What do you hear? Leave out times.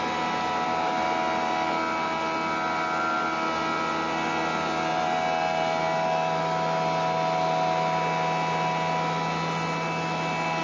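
Double-head pulveriser (flour mill) running, driven by its electric motor through a V-belt: a steady machine hum with several steady whining tones above it.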